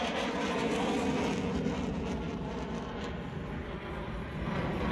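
F-35 Lightning II fighter jet passing overhead: the steady rushing noise of its single Pratt & Whitney F135 turbofan, with a deep rumble underneath. It dips slightly about four seconds in and swells again near the end.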